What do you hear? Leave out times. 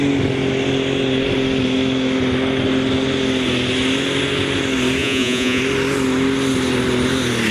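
Super Stock pulling tractor's engine at full throttle during a pull, holding a steady high, even note.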